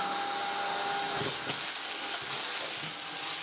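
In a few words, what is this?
vacuum cleaner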